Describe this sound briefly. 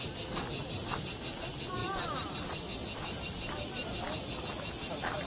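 A chorus of cicadas singing in the summer park trees, a high, evenly pulsing buzz that goes on without a break.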